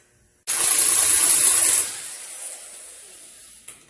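A loud hiss of spray or rushing air starts abruptly just under a second in, holds for about a second and a half, then drops and trails away.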